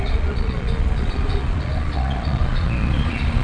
中琉紀念公園, Hualien City - Sitting in the park
Traffic Sound, Birdsong, Elderly people are listening to the sound of radio programs, Junior High School Students
Please turn up the volume
Binaural recordings, Zoom H4n+ Soundman OKM II
Hualien County, Taiwan, February 2014